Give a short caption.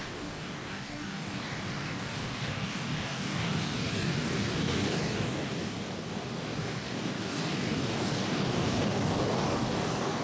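Heavy Mediterranean surf, still rough after a storm, breaking onto a sandy beach: a continuous rushing wash that swells and ebbs with each set of breakers, about four surges.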